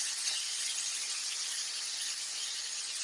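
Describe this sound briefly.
Onion and spice masala frying in oil in a nonstick pan, a steady sizzle.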